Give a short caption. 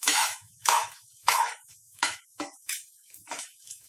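A metal spoon scraping and tapping against a nonstick frying pan as scrambled egg is broken into small pieces.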